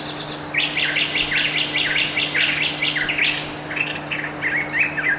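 A songbird singing a fast run of short chirping notes, high-pitched at first and then stepping down lower, over a faint steady low hum.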